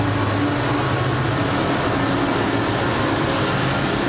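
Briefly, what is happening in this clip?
CN diesel-hauled freight train passing close with a steady rumble of locomotives and wheels on the rails.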